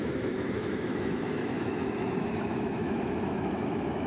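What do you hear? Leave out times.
Heavy diesel engines running steadily.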